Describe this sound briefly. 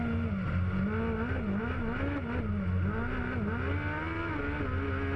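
Race car engine heard from inside the cockpit, driven hard up a winding road, its pitch rising and falling repeatedly as it accelerates and slows.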